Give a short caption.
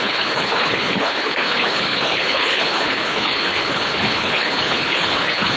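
Steady hiss of a night-time forest, with scattered faint rustles and footsteps through undergrowth.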